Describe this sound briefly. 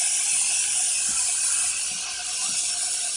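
Aerosol insecticide can spraying.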